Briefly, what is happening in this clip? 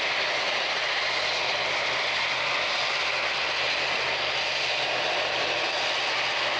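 Airliner engines running steadily: an even hiss and whine with faint steady tones beneath it, holding the same level throughout.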